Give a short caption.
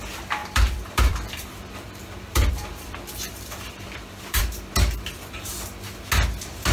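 Sharp knocks, about seven, irregularly spaced: a plastic bowl and spatula knocking against a metal cooking pot as fish pieces are scraped into it. Water runs faintly at a kitchen sink.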